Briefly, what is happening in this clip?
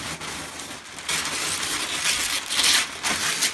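Gift wrapping paper being ripped and crumpled by a child's hands.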